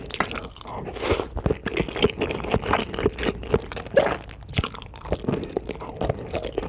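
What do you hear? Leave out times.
Close-miked slurping and chewing of black bean sauce noodles: wet, sticky mouth sounds and smacks, over and over.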